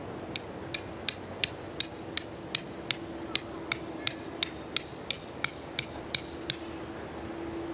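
A hammer driving a tent stake into the ground: a steady series of about eighteen sharp strikes, roughly three a second, ending about six and a half seconds in.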